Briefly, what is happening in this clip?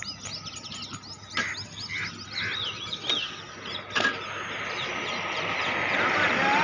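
Many small birds chirping continuously outdoors, with a steady faint high tone beneath.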